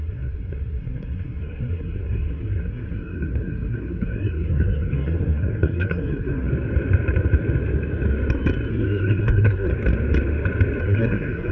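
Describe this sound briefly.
O gauge three-rail model train running along the track, heard from aboard the train: a steady rumble with a high steady whine.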